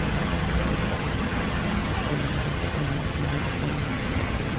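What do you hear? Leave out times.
Mitsubishi Fuso Canter light truck's diesel engine running under way, heard from inside the cab with road and wind noise.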